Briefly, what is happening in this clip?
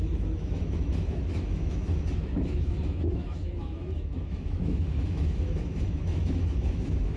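R46 subway car running along the track, heard from inside the car.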